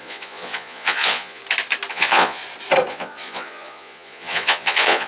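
Sliding glass doors of wooden snake enclosures scraping in their tracks, with several sharp knocks and clicks in two clusters, one about a second in and another about four and a half seconds in.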